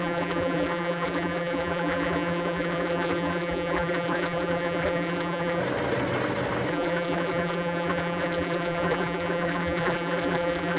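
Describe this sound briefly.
Milling machine running steadily, its spindle and gearing giving a constant hum while a piston's valve cut-out is milled with the rotary table being turned by hand.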